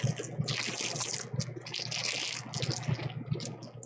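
Wiping and rustling of a paper towel against the hands, in two longer scrubbing stretches about a second in and past the two-second mark, with small clicks and taps between.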